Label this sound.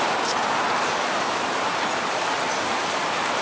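street ambience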